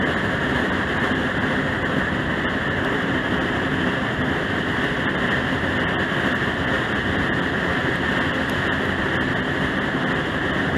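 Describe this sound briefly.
Steady, loud running noise of a steam train under way, heard from just behind the locomotive: the engine working and wheels on the rails, with no separate beats standing out.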